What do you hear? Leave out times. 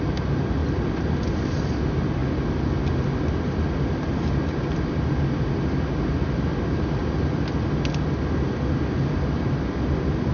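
Steady cabin drone of an Airbus A320 airliner in flight: even, low engine and airflow noise with a faint steady whine on top.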